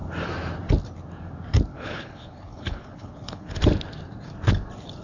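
Hand carving tool cutting against the grain of a hard piece of wood, chipping it off rather than taking clean slices. About seven short, sharp cracks of splitting wood come roughly once a second.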